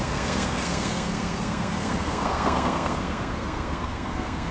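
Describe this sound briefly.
Steady outdoor road traffic, with vehicles passing now and then.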